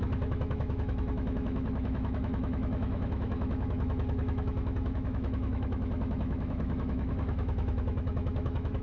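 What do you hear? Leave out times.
Small wooden fishing boat's engine running steadily under way, a loud, even, rapid chugging with a steady hum.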